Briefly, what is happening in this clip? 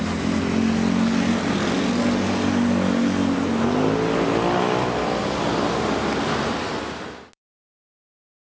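Train moving through a station behind steam locomotive DT668.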